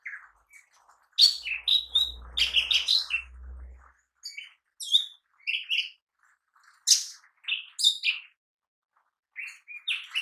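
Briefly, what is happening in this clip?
Male lesser green leafbird (cucak ijo mini) singing in a fast, varied run of short high chirps and whistled notes, in clusters separated by brief pauses.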